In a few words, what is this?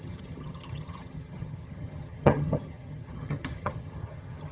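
pouring water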